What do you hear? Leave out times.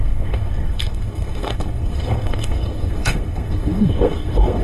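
A person chewing and crunching crispy fried pork belly (lechon kawali) and rice, with many scattered sharp crunches.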